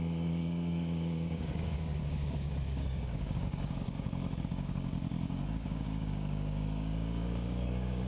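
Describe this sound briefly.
Motorcycle engine heard from on board with wind rush, running steadily at moderate revs.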